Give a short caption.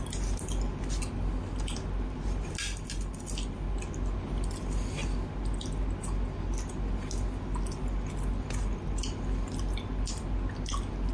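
Wet, squishy eating sounds of fingers picking fish flesh off the bones on a steel plate and of chewing, with many scattered sharp clicks and smacks over a steady low hum.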